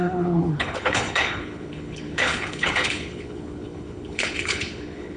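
Sharp cracks and clicks as a steamed lobster's shell is broken apart by hand, mixed with cutlery clinking on dishes, a few at a time about a second apart, over a faint steady hum.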